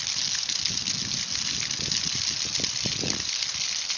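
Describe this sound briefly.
Water gushing in a steady stream from a wall-mounted drain pipe and splashing onto wet pavement, a constant hiss of falling water.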